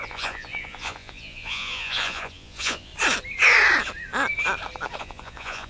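Several wild birds calling and singing at once: many short chirps and calls overlapping, some sweeping down in pitch, the loudest a little past the middle.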